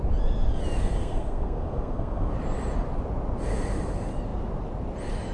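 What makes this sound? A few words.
animal calls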